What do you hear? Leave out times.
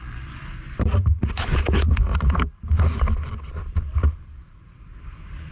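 Motocross dirt bike engine heard from an on-board camera.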